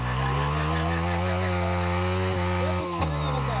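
Yamaha R15's single-cylinder four-stroke engine held at high revs during a burnout, spinning the rear tyre in place. The engine note stays steady and dips slightly about three seconds in.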